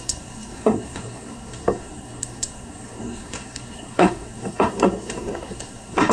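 Handling noise as a bicycle headlight, its battery pack and cables are picked up and set down on a wooden table: scattered clicks and knocks. The loudest two come about four and six seconds in.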